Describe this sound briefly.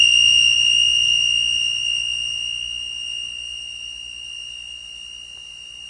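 Deep rumble of an atomic bomb explosion dying away under a steady, high-pitched ringing tone.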